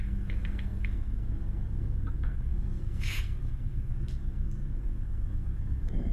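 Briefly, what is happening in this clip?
Smartphone keyboard tapping.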